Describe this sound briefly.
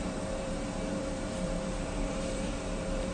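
Steady mechanical hum and fan whir from running equipment: a few fixed humming pitches under an even rushing noise, unchanging throughout.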